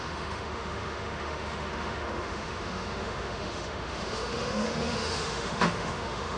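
CAT M314F wheeled excavator's diesel engine running steadily as it swings its boom and bucket. A single sharp knock comes about five and a half seconds in, and a short clatter near the end.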